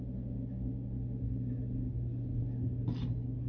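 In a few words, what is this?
spoon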